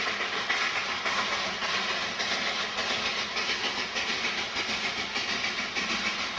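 Darjeeling Himalayan Railway B Class 0-4-0 saddle-tank steam locomotive working hard with its train, its exhaust beats coming in a quick, even rhythm over a steady hiss.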